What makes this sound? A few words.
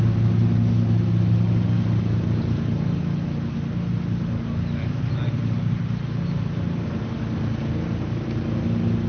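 lawn mower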